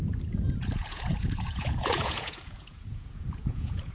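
Water splashing and sloshing around a kayak as a hooked piranha is reeled to the surface beside it, with two louder splashy washes about one and two seconds in, over a steady low rumble.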